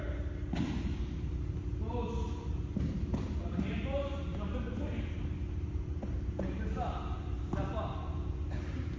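Several sharp thuds of bodies and hands on a foam wrestling mat as two wrestlers grapple, the loudest about half a second in, over indistinct voices and a steady low hum.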